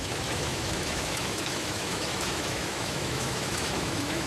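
Heavy rain with hail drumming on tin roofs: a steady hiss with scattered sharp ticks of hailstones striking.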